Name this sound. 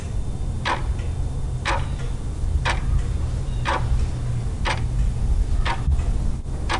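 clock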